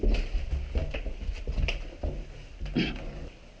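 Footsteps and camera handling noise from someone walking with a body-worn camera, with low indistinct voices and a few light knocks.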